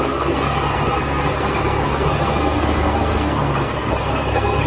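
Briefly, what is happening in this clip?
Heavy diesel engine running steadily.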